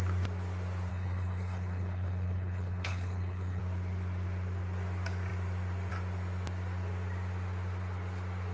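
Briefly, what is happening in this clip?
A steady low hum with scattered light clicks and knocks of a metal ladle and dishes.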